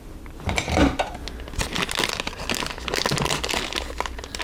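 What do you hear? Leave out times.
Clear plastic LEGO parts bag crinkling as it is handled and transparent orange pieces are picked out of it, with a few sharp clicks of plastic pieces.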